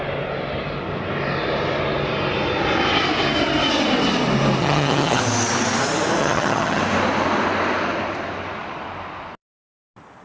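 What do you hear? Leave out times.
Airliner passing low overhead: a loud engine rumble and whine with a swooshing, phasing sweep.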